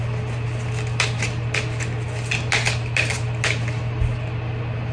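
A deck of oracle cards being shuffled by hand, a run of sharp card flicks and slaps bunched about one to four seconds in. A steady low hum sits underneath.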